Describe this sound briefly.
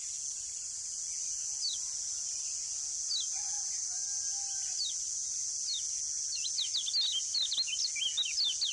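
Lombok yellow white-eye (kecial kuning) singing in bursts of rapid, high, sharp chirps.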